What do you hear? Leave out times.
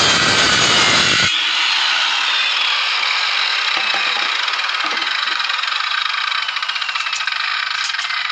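Corded circular saw cutting through bamboo poles.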